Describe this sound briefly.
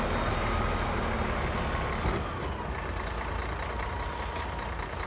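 Heavy diesel engines of earthmoving machinery running, their pitch rising and falling.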